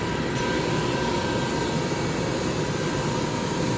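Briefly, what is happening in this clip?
Steady machine-room drone: running machinery making an even, loud rumble with a thin steady whine in it.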